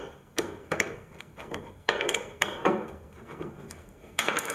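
Sharp metallic clinks and taps of a hex driver working socket-head bolts in an aluminum block, a handful of irregular strikes with short ringing and a quick cluster near the end.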